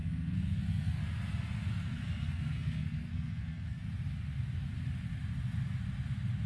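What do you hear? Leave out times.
Steady low rumble of motor vehicle engines and road noise from vehicles on the move.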